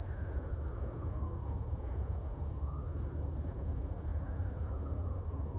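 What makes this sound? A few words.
siren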